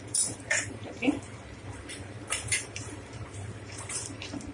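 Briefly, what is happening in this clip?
A hand mixing flour, egg and water into a batter in a steel bowl: scattered clinks and taps against the metal bowl at irregular moments.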